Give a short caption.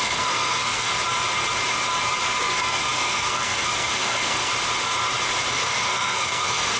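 Vertical bandsaw running steadily with a whine of several steady tones, cutting small black Delrin parts free of their carrier strip.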